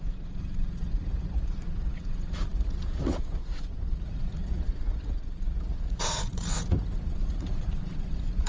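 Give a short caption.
Big-game lever-drag reel (Shimano Tiagra 30W) on a stand-up rod sounding in about a dozen short, sharp bursts as line is worked during the fight with a bluefin tuna, over a steady low rumble.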